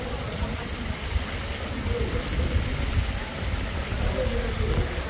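Water from the Elephant Fountain's spouting elephant trunks splashing steadily into its stone basin, with a low rumble underneath and faint distant voices.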